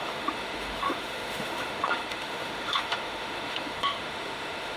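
Hands rummaging in a leather tinder bag and pulling out dry cedar bark tinder: a handful of sharp, short crackles and clicks, the loudest about two seconds in, over a steady low hiss.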